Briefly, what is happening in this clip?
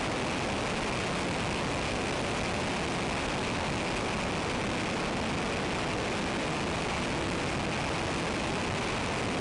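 Steady, very loud rush of a model airplane's motor, propeller and airflow, picked up by a small camera mounted on the fuselage of a radio-controlled Cessna 185 in flight.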